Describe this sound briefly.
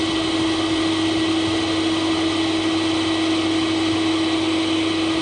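Electric air blower running steadily, pushing a jet of air out of a hand-held hose, with a steady droning tone over the rush of air.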